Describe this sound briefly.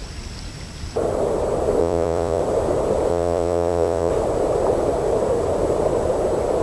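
Fast, shallow river water rushing over a rocky riffle.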